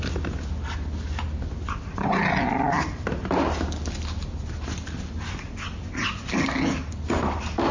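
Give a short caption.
Shih Tzu puppy growling in play in short spells, with scuffles and knocks in between as it tussles in a plastic tray.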